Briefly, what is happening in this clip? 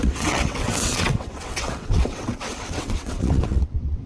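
Dachshund puppy bounding through deep snow: repeated soft thumps and crunching as its paws and body push through the snow.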